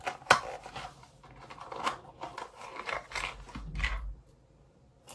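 Toy packaging being handled and opened: scattered crinkling rustles and sharp clicks for about four seconds, then one last click near the end.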